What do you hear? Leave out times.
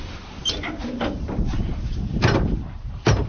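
Steel concrete-pump hose clamps being picked up and clanking against each other, heard as scattered, irregular knocks over a low rumble.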